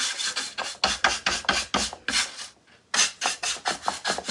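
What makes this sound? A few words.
paint brush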